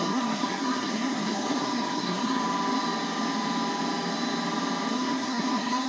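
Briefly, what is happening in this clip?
Goodman furnace's draft inducer motor running with a steady whine.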